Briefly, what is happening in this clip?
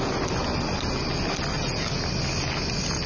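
Rustling, knocking and footsteps from a body-worn camera and duty gear as someone gets out of a car and walks onto wooden porch boards, with keys and gear jangling. Crickets chirp steadily in the background.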